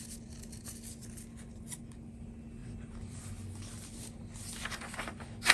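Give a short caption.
Paper rustling and page turns as a handmade junk journal's pages and tucked-in paper tags are handled.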